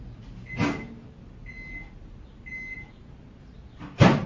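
Microwave oven beeping at the end of its cycle: three short high beeps about a second apart, with a click at the first. A sharp knock about four seconds in is the loudest sound.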